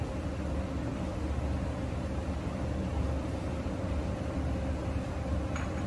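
Steady fan hum with a low rumble and a thin constant whine, typical of kitchen ventilation running. A faint short tap comes near the end.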